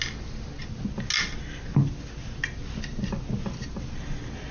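A few light clicks and rubs from hands handling a rifle while a bore snake is pulled through its barrel, the sharpest click about one and a half seconds in.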